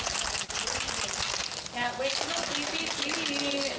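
A shaker bottle being shaken, with the whisk ball inside rattling in a fast, steady run of clicks to mix a protein smoothie.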